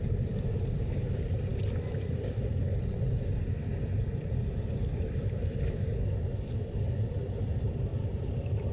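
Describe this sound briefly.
Muddy rainwater gushing out of a culvert drain and running along a ditch.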